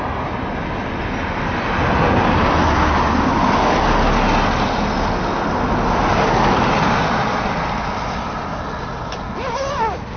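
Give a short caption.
Motor vehicles passing one after another on a wet road, each a hiss of tyres that swells and fades away. About six go by.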